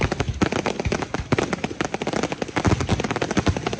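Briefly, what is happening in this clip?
Finale barrage of aerial fireworks shells bursting overhead: a continuous, rapid run of bangs packed close together with no pause.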